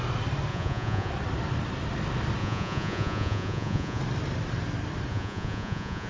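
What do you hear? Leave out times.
Steady city street traffic: motorbikes and scooters running past, making a continuous low engine rumble.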